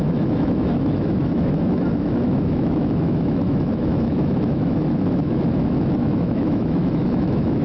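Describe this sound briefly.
Loud, steady rumble of a Boeing 737's jet engines and airflow, heard inside the passenger cabin as the airliner moves along the ground on departure.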